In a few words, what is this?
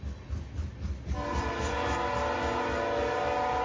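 train horn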